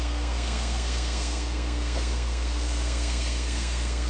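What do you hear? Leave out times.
ANCA CNC tool grinder running, grinding a carbide end mill under a coolant spray.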